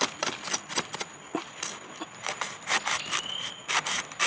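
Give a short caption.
Irregular sharp cracks and crackling in dry bamboo leaf litter as a young bamboo shoot is worked free and broken off at its base.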